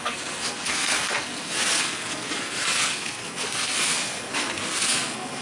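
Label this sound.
sail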